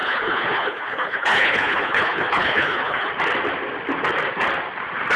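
Plastic beer crates full of glass bottles being swung, dropped and stacked at speed: a dense, continuous clatter of clinking bottles and crates knocking together, with many sharp knocks throughout.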